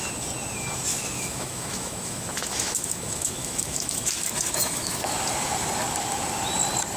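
Backyard outdoor ambience with faint bird chirps and a few light clicks and knocks, the sharpest about five seconds in.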